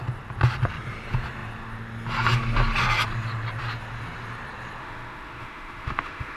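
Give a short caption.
Roadside ambience.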